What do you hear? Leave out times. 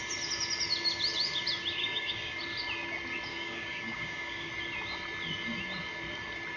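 Birds chirping and singing.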